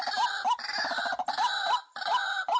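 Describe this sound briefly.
White-breasted waterhen calls played as a bird-calling lure.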